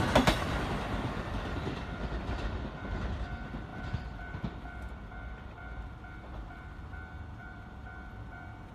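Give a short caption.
Japanese level-crossing alarm ringing steadily.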